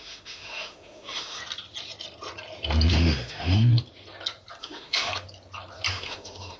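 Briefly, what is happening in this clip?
A person chewing and biting into a chunk of cooked meat, with many small wet mouth clicks and smacks.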